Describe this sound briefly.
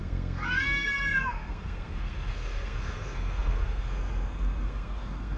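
Cat yowling, the warning call of a cat in a face-off with another cat.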